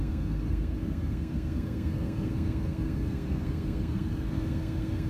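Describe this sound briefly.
Boeing 737-300's CFM56-3 turbofan engines at takeoff thrust during the initial climb, heard inside the cabin: a steady, loud roar with a deep rumble and a constant hum.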